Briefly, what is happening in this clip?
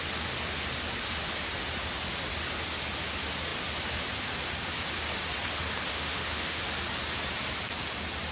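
Steady rushing of Tempesta Falls, water cascading over rock ledges in a gorge: an even, unbroken wash of noise.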